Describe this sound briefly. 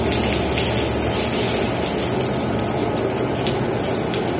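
Water spraying from a garden hose onto a tiled floor and wall.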